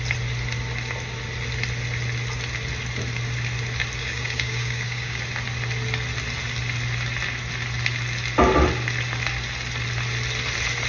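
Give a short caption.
Sliced bitter melon sizzling in hot oil in a frying pan with onion and garlic while it is tossed with tongs.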